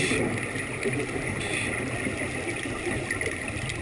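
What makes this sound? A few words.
scuba bubbles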